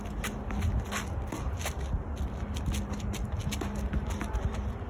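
Tennis ball impacts on a hard court: about six sharp pops and bounces of ball on racket strings and court surface, the loudest about a second in and just before the end, with sneakers shuffling and scuffing on the court between them. A faint steady low hum runs under them.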